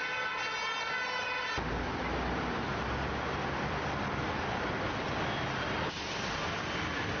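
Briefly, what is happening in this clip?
Hong Kong double-deck electric tram running on street track, heard from on board: a steady rumble and rattle of the car amid road traffic.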